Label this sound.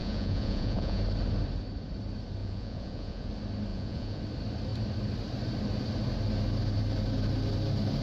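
freight train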